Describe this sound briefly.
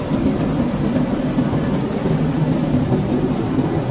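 Potato processing line machinery running: a steady low hum and rumble from electric gear motors and conveyors.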